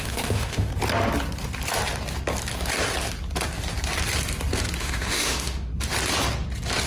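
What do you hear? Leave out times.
Gift-wrapping paper crinkling and rustling as a wrapped gift is unwrapped by hand, in irregular bursts with a few louder crackles.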